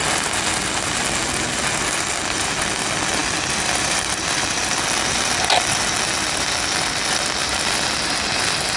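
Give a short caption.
Nico ice fountain (cake fountain) burning steadily, with a hissing, sizzling spray of sparks.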